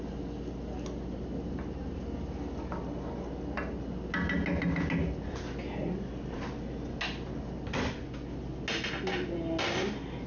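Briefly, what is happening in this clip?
Kitchen clatter of dishes and metal utensils being handled.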